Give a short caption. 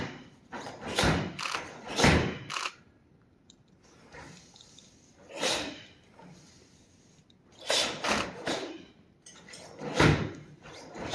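Sharp snaps of a karate gi and thumps of bare feet on a stage floor, coming in quick clusters of two to four with each burst of fast strikes and blocks in the kata Annan. There are short pauses between the clusters.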